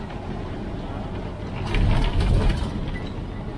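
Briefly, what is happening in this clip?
Cabin noise inside a moving bus: steady engine and road rumble.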